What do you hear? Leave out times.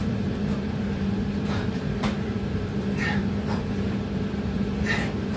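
A man exercising breathes hard, with several short, sharp exhales.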